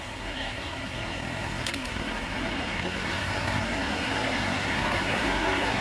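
Vehicle engines running at low revs, a steady hum that grows gradually louder as a small truck comes up behind an idling pickup.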